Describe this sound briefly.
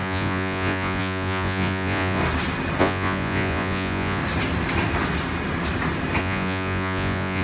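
Automatic board book binding machine running: steady mechanical noise under a regular clicking beat.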